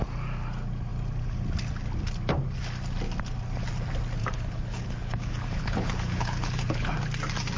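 Yamaha outboard motor running steadily at low speed, with water churning around the boat. A few sharp knocks, the loudest about two and a half seconds in, come as a landing net is swung into the water.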